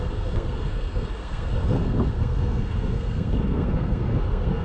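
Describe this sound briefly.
Wind rumble on the microphone mixed with tyre and road noise from a bicycle riding along a road, steady throughout.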